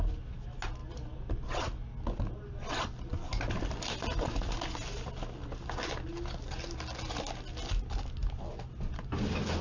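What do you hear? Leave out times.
Trading card pack wrappers being torn open and crinkled by hand, an irregular run of crackles and tearing while the packs of 2015 Topps Finest Football are opened.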